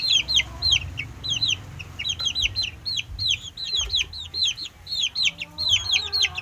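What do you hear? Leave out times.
Month-old Saigon × Pama crossbred chicks peeping nonstop as they feed.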